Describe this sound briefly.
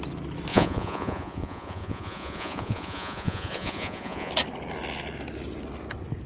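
Brushless electric motor of a 2WD Traxxas Slash RC truck on sand paddle tyres whining up and down in pitch as it accelerates across sand, over a steady low rumble of wind on the microphone.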